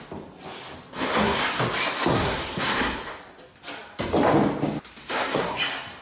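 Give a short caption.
Styrofoam packing and cardboard being pulled and shifted out of a shipping box.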